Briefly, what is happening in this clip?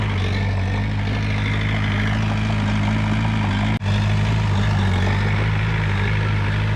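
Komatsu D20 bulldozer's diesel engine running steadily under work, its drone wavering slightly with load.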